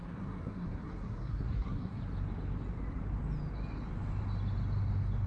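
Low rumble with faint bird chirps and whistles over it; a steadier low hum sets in about four seconds in.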